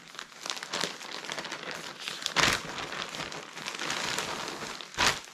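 FIGS plastic poly mailer bag crinkling as it is handled and opened, with two louder crackles about two and a half and five seconds in.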